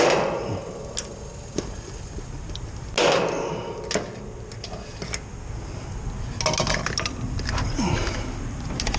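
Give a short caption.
Metal tool clicks from a screwdriver working at the terminals of an AC condenser's run capacitor.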